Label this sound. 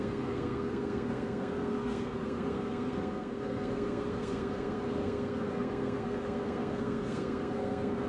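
concrete pump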